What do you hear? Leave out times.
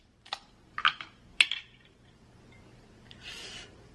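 Cooked snow crab leg shells being cracked and snapped apart by hand.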